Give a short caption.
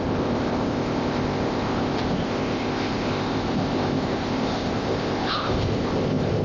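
Inside a former Tokyo Marunouchi Line subway car under way: a steady rumble of wheels on rail with a low hum from the running gear, heard from within the carriage.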